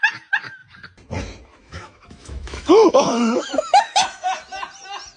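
People laughing in short repeated bursts, with a louder rising-and-falling voice about two and a half seconds in.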